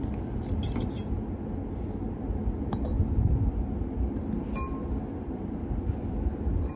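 Utensils clinking and tapping against a ceramic bowl while eating: a few light, separate clinks and a soft knock, over a steady low rumble.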